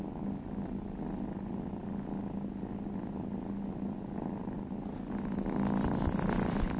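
Young black cat purring faintly and steadily. Near the end there is a short spell of rustling and handling clicks.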